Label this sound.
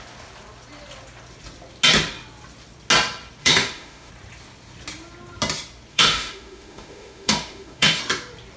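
spatula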